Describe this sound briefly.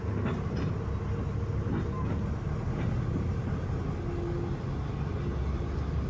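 Small diesel shunting locomotive's engine running with a steady low rumble as it pulls an open goods wagon along the track.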